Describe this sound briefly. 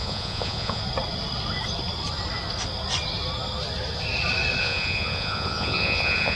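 A steady high-pitched insect chorus drones throughout.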